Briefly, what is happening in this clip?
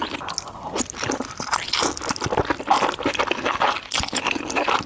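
Close-miked mouth sounds of eating a seafood boil in thick sauce.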